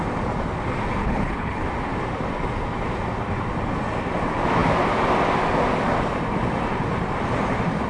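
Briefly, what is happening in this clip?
Track sounds inside an LHB passenger coach running on the line: a steady rumble of wheels on rails.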